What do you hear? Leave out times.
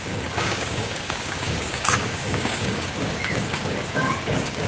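Steady rain falling on leaves and wet ground.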